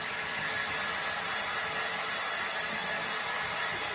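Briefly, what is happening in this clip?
Handheld hair dryer running steadily, blowing air over a dog's coat: an even rush of air with a steady high tone over it.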